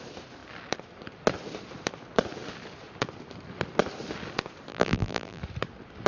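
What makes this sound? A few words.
firework cake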